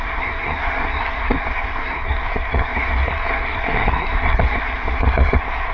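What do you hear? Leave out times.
Wind rushing over a handlebar-mounted action camera on a moving road bike, with a steady rumble from the tyres on pavement.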